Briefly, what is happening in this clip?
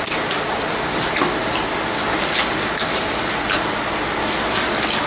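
Close-up eating of raw cucumber spears.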